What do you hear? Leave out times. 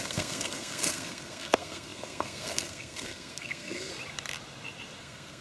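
Handling noise as a telescopic fishing rod with a spinning reel is drawn out of a fabric rod bag: cloth rustling and scattered clicks.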